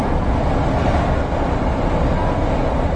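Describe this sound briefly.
Electric commuter train running through an underground tunnel, heard from the cab: a steady rumble of wheels on rails.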